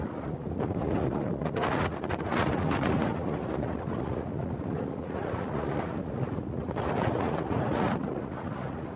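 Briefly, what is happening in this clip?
Wind rushing over the microphone of a camera on a moving vehicle, with road noise underneath.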